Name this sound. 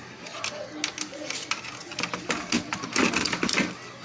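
plastic cover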